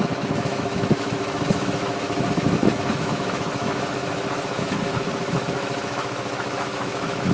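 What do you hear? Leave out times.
Lanz Bulldog tractor's single-cylinder two-stroke engine running steadily while pulling a reaper-binder through standing rye, with irregular knocks and clatter from the binder's mechanism.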